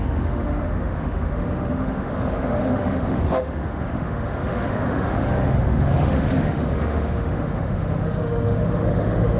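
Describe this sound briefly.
Heavy trucks driving past in a slow convoy, their diesel engines rumbling and swelling as each passes.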